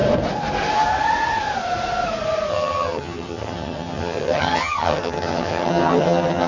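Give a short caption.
5-inch FPV freestyle quadcopter's brushless motors whining.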